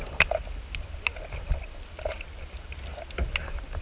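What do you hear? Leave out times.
Muffled underwater sound picked up through a camera's waterproof housing: a steady low rumble of moving water with scattered sharp clicks and knocks.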